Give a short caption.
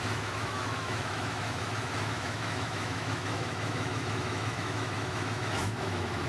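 Heavy engine of a giant custom-built motorcycle running steadily at idle with a deep, even hum.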